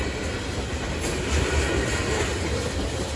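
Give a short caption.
Freight train tank cars rolling past over a grade crossing, wheels clattering on the rails.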